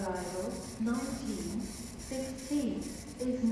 lehrter bahnhof (hbf): aufzugansage, untergeschoss, gleis - rolltreppe / escalator
19.02.2009 19:15 moving escalator, little noise caused by mechanical friction, changing speed